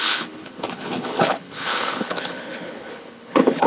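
Soft rubbing and scraping as a trading-card box set is handled and opened, with two sharp knocks near the end.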